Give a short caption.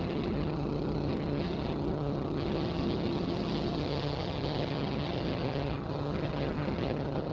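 Quad (ATV) engine running under way, heard close up, its pitch slowly climbing with the throttle and dropping back several times.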